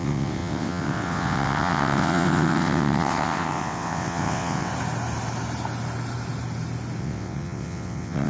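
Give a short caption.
Cars racing flat out.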